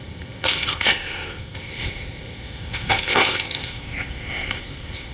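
Lego pieces being handled and fitted together: a few faint, scattered plastic clicks and rustles, with a short cluster of them about three and a half seconds in.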